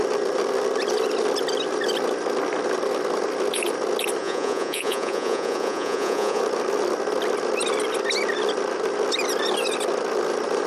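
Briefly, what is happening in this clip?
Small boat motor running with a steady buzzing whine, like a fly.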